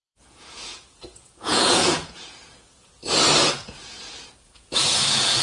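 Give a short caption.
Balloons being blown up by mouth: loud rushes of breath, in and out, in separate gusts. There are two short ones.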